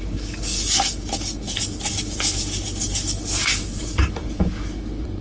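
Small kitchen handling noises: light rustling and clicks, a sharp click about three and a half seconds in, then two dull knocks.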